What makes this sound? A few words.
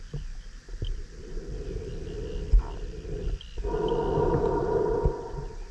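underwater scooter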